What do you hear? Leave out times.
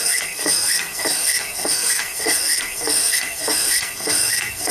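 Vintage toy steam engine running steadily on compressed air, its cylinder exhausting in an even rhythm of hissing puffs as the flywheel turns.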